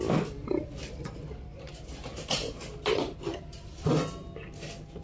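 Several short clicks and knocks of a power cable being plugged into a dbx 260 loudspeaker management unit and the unit being handled.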